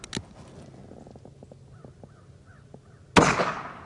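A Colt Frontier Scout .22 LR single-action revolver: a couple of small clicks about a third of a second in, then a single shot about three and a half seconds in, with a ringing tail that fades out over most of a second.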